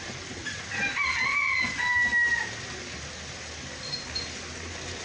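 A rooster crowing once, a single drawn-out call of about two seconds that starts about half a second in.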